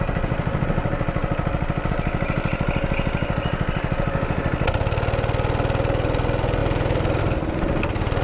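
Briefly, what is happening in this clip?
A go-kart's small engine running loud and steady under the driver while lapping the track, its pitch rising and falling with the throttle.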